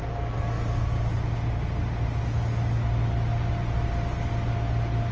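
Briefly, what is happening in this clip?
Odakyu 8000 series chopper-controlled electric train standing at a station with a steady low hum, two bursts of air hiss and two thumps.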